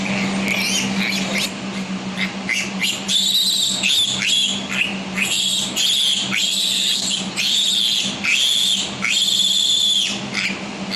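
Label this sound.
piglet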